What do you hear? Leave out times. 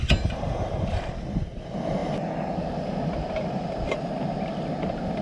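Scattered knocks and clatter of gear being handled in a small fishing boat.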